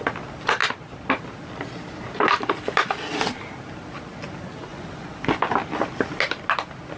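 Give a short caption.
Product packaging being handled and opened, crinkling and clicking in short, irregular bursts.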